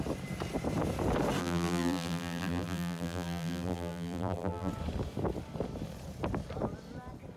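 Small quad (ATV) engine running as it rides past close by, its pitch rising briefly about one and a half seconds in as it speeds up, with clicks and knocks along the way.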